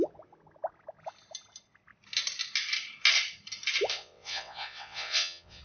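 Small metal parts and wire clinking and rattling against a glass dish of liquid, in several bursts, with a few small watery drips and plops before them.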